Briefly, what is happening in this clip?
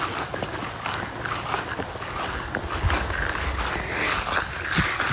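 Footsteps through mown grass, faint and irregular, with some rustle and handling noise from the phone being carried.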